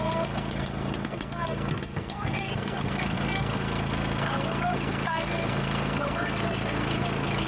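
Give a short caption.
Generator engine running steadily with a low hum, under indistinct voices.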